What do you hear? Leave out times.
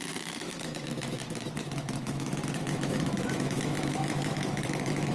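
Sport bike engine revving hard while the rear tyre is spun in a smoking burnout.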